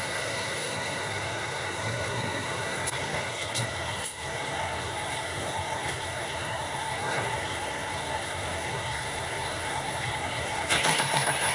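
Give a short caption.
Lathe turning a mild-steel truck wheel rim: a steady machine whine with several held tones that shift a few times.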